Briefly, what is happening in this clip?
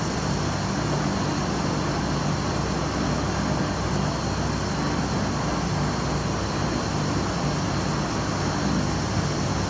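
Foam-cutting machine and surrounding factory machinery running with a steady drone and hiss that holds unchanged throughout.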